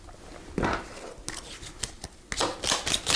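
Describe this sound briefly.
A deck of tarot cards handled and shuffled by hand: soft papery card sounds.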